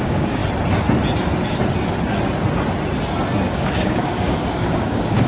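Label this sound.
escalator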